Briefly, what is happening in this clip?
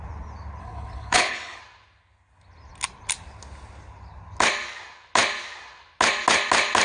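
A .22 LR Ruger semi-automatic pistol firing CCI copper-plated hollow points.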